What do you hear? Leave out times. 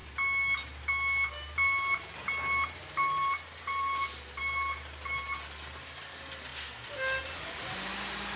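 Natural-gas Peterbilt 320 front-loader garbage truck running with a steady low engine hum.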